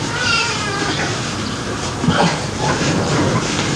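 A Siamese cat meowing: one drawn-out, wavering call about half a second in.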